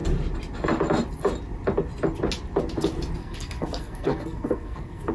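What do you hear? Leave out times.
Small dogs taking food from a hand.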